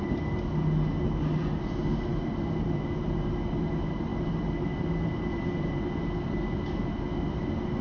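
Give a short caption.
Bombardier Class 378 Electrostar electric train heard from inside while running between stations: a steady rumble of wheels on rail with a steady high whine, plausibly from the traction motors.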